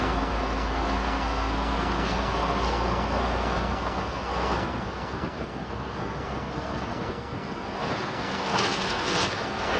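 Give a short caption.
Leyland Olympian double-decker bus under way, heard from inside: its diesel engine running with road noise.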